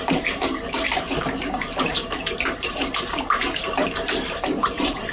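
An egg-and-broth mixture pouring slowly from a plastic bowl into a pot of soup while a wooden spoon stirs, with soft sloshing and many light taps of the spoon against the pot.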